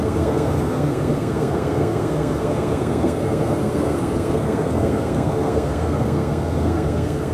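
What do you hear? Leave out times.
Electric potter's wheel running at a steady speed, a continuous low hum and rumble from its motor while wet clay is worked on the spinning wheel head.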